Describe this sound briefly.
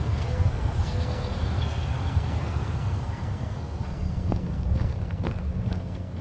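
Hilltop ambience: wild birds chirping here and there over a steady low rumble.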